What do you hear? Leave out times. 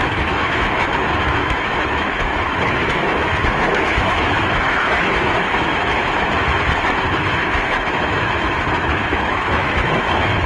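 Electric toy train set running on its track, a steady whirring rattle of motor and wheels.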